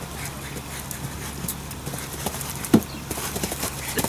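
A horse's hooves cantering on arena footing, with one sharp, loud thump about three seconds in.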